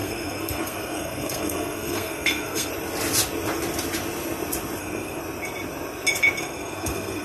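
Knife cutting cashew nuts on a ceramic plate: scattered sharp taps of the blade against the plate, a few louder ones in the second half, over a faint steady hum.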